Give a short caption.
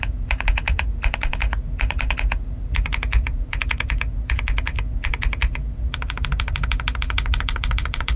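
Typing on an iNKC65 aluminium-cased, gasket-mount 65% mechanical keyboard with Akko × MMD Starfish Princess switches and Cherry-profile dye-sub PBT keycaps.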